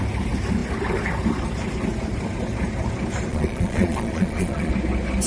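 Heavy diesel log truck running as it pulls away across a dirt yard, a steady low rumble, with a short hiss near the end.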